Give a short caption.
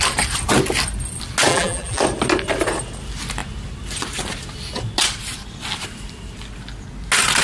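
Plastic flying-saucer toy ball thrown about on a concrete floor by a wall, clattering: a series of sharp, uneven plastic knocks and clicks as it hits, bounces and slides, with lighter handling clicks between.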